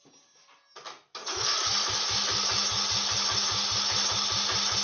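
Briggs & Stratton 11.5 hp single-cylinder mower engine being cranked over by its starter without firing, its spark plug lead left disconnected. After a few faint knocks, the cranking starts suddenly about one and a half seconds in, a steady whir with an even beat of about seven strokes a second.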